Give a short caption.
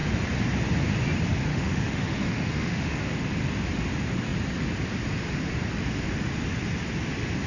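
Steady wash of ocean surf on a beach, mixed with wind, holding even throughout.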